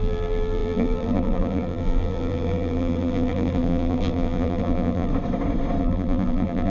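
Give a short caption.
Car engine running hard under load during track driving, heard from inside the cabin along with road noise.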